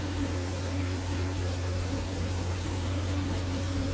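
Steady hiss from a webcam microphone's recording, with a low electrical hum underneath; no other sound stands out.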